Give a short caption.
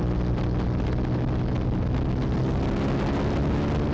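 Hyosung GT250 Comet's V-twin engine running under way, its note slowly rising and falling with road speed.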